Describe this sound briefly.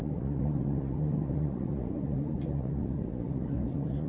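A steady low hum with a faint rumble beneath it, even throughout.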